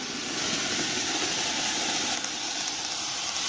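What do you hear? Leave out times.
N-gauge model electric train running on TOMIX canted track.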